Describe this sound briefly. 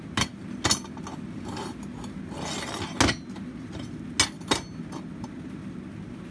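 Steel horseshoe clinking and knocking against a steel welding jig as it is set in place: about six sharp clinks.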